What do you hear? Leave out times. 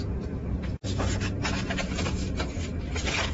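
Paper packaging being handled: the Apple Watch box's paper pull-tab sleeve and folded paper instruction card rustling and crinkling as they are slid off and unfolded. The crinkles come in short irregular bursts.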